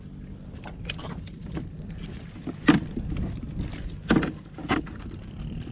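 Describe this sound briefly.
A small motor drones steadily and low.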